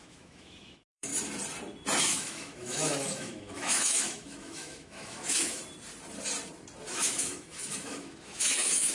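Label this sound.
hand tool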